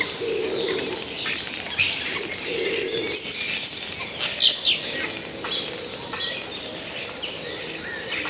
Soundscapes > Nature
Ambient soundscape of a Polish forest. Recorded in Poland, this track features various birdsong and natural background sounds typical for a forest environment. No human noise or mechanical sounds. Effects recorded from the field.